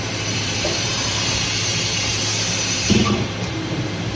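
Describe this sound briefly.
Powered-up Fadal VMC5020A CNC vertical machining center humming steadily.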